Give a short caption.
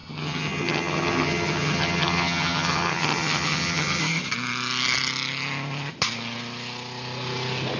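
Subaru WRX STI rally car driven hard on a gravel stage: its turbocharged flat-four engine climbs in pitch through the gears, drops at each shift, and passes by. After a break it is heard again, coming up the road and revving hard through the shifts.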